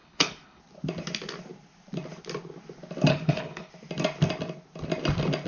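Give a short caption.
Irregular small metal clicks, taps and scrapes of hand tools working on an Edelbrock Performer carburetor as a spring-loaded cover is held down and screwed tight.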